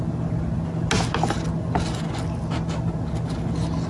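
A folded paper printout being handled: one sharp crackle a little under a second in, then a few fainter crackles, over a low steady hum.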